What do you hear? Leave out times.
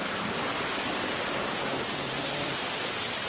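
Rushing water of a jungle stream cascading over boulders into a pool, a steady loud rush with no breaks.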